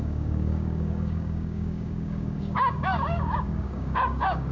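Puppy whimpering: a run of short high, arching whines about three seconds in, then three brief yelps near the end, over a steady low rumble.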